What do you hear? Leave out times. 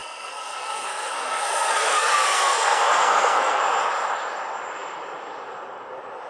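Four JetsMunt 166 model jet turbines of a 1/13-scale RC Airbus A380 making a low flyby.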